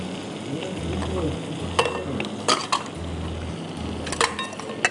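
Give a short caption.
Butter melting and sizzling in a pan while being stirred, with repeated sharp clicks of the utensil against the pan.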